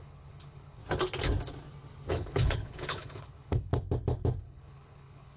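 Knocking on a door: a few uneven knocks, then a quick run of five sharp raps near the middle.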